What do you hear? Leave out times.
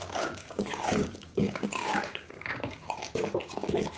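Pit bull biting, tearing and chewing raw meat right at the microphone, with dense, irregular wet smacks and bites.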